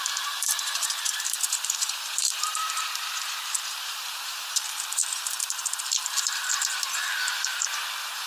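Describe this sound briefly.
Hawfinch cracking sunflower seeds in its heavy bill: sharp, irregular cracks and clicks, sometimes several in quick succession.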